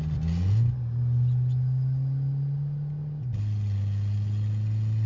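Volkswagen Jetta 2.0 TSI turbocharged four-cylinder with an aftermarket exhaust diffuser, heard from inside the cabin as it accelerates with a deep exhaust note. The pitch climbs slowly and drops suddenly twice, about half a second in and about three and a half seconds in, as the DSG gearbox shifts up.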